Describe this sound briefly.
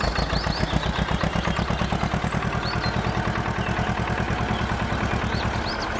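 Birds chirping.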